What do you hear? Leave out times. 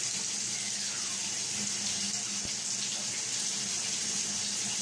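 Shower running steadily, its spray hissing against a tiled wall.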